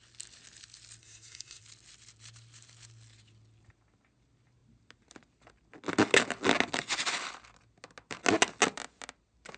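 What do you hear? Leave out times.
Close-miked handling of slime-filled rubber balloons: crinkling and rustling of the rubber.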